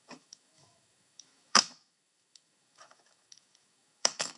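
Sharp plastic clicks from a small Zoobles toy figure being handled: one loud click about two seconds in, fainter ticks before it, and two more clicks close together near the end.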